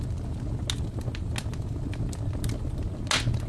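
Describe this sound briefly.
Fireplace fire crackling.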